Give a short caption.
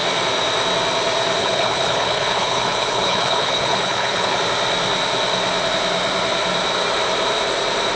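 Plastic reprocessing line for making pellets (dana), running steadily: motors and machinery drone without a break, with a steady high whine over the top.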